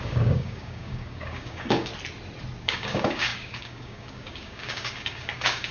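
A plastic bag of coloured sand being handled and rustled, with a few light clicks and knocks from craft pieces on the tabletop, over a low steady hum.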